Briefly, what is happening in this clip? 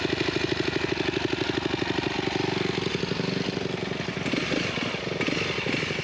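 Honda CRF300L's single-cylinder four-stroke engine running steadily.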